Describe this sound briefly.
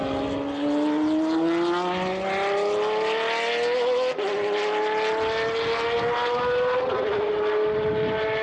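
Pagani Zonda Revolucion's 6.0-litre V12 running hard on track. Its pitch climbs through the gears with sharp drops at each upshift.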